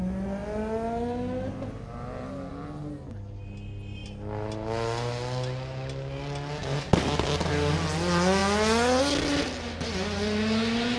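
Car engine revving hard as the car accelerates across a parking lot, its pitch climbing several times and dropping back between climbs, with a rush of tyre noise in the middle. There is one sharp click about six and a half seconds in.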